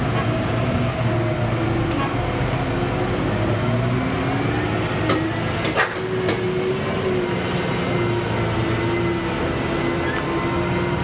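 Diesel engine of a heavily loaded Mitsubishi Fuso truck running steadily as the truck pulls slowly through a hairpin bend, its pitch drifting gently up and down. Three or four sharp knocks come about five to six seconds in, and one more near the end.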